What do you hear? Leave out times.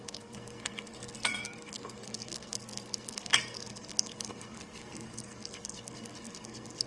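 Pet African pygmy hedgehog chewing shredded chicken, a steady run of tiny wet clicks and smacks from its mouth, over a faint steady electrical hum. Two sharp clicks stand out.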